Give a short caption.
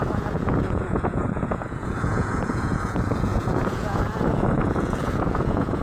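Wind rushing over the microphone, mixed with the engine and road noise of the small motor vehicle being ridden in, steady throughout.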